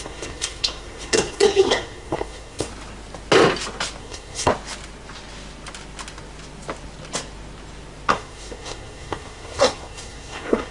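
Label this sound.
kitchenware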